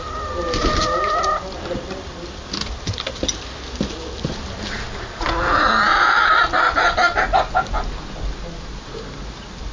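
Domestic chickens clucking: a short held call about half a second in, then a louder run of rapid, pulsing clucks from about five and a half to seven and a half seconds in.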